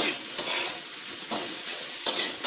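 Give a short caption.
Metal spatula scraping and clacking against a wok as shrimp are tossed and stir-fried, with a continuous sizzle of hot oil under the repeated irregular strokes.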